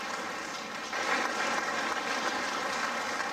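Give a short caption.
Audience applauding.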